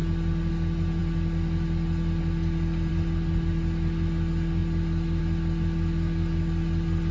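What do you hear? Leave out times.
Car crusher's engine running at a steady speed, a constant low drone that does not change.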